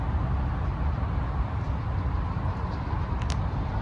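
Steady low rumble of distant city traffic, with one brief faint tick about three and a half seconds in.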